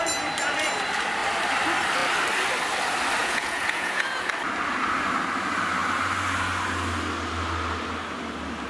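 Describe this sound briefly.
Roadside ambience of a bicycle race: the rushing noise of a group of road bikes passing.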